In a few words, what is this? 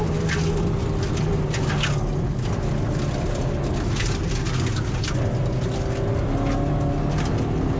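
car engine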